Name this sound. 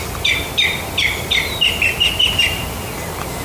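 bird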